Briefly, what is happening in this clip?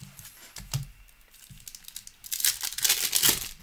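A 2018-19 Upper Deck Ice hockey card pack's wrapper being torn open and crinkled by hand: a few short rips and rustles.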